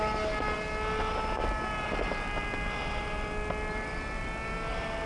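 Brushless electric motor and cut-down, higher-pitch propeller of an RC plane buzzing steadily in flight, its pitch drifting slowly down and back up. A few sharp clicks are heard during it.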